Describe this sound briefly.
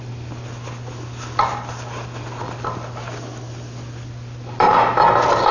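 Metal clinks and clatters as a ball-and-trunnion drive shaft is handled on a steel workbench while old grease is wiped from the joint housing.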